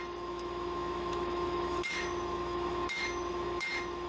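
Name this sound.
hammer and anvil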